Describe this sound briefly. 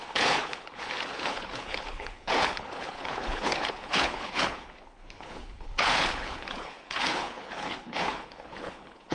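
Black plastic sheeting being bundled up and stuffed into a plastic trash can: crinkling and rustling, with a few dull thumps.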